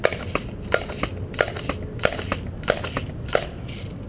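Daisy BB gun: six sharp clacks in an even rhythm, about one every two-thirds of a second, each followed by a fainter click, stopping a little before the end.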